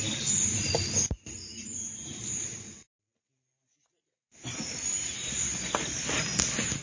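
Outdoor woodland ambience with high chirping and a low rumble of handling noise on a handheld camera microphone, broken by two abrupt drops into dead silence, one about two and a half seconds in and one near the end.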